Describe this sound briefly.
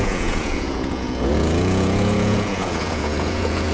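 Power ice auger drilling a hole through lake ice.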